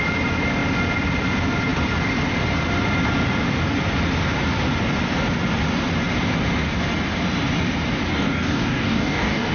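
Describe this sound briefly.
Container freight train's loaded flat wagons rolling past close by: a steady heavy rumble of steel wheels on the rails.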